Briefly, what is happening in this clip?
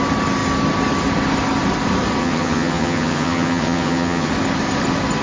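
Horizontal hydraulic baler running: a steady machine hum from its motor and hydraulic pump, with a few constant tones over a dense mechanical noise.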